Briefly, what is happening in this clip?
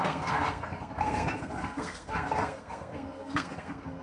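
SANY hydraulic excavator digging: the engine runs steadily under load while the bucket scrapes and breaks into rock and earth, with repeated crunching and clattering of rock and soil.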